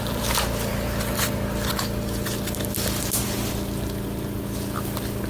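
Freshly made homemade slime squeezed and worked in the hands, giving faint, scattered sticky clicks.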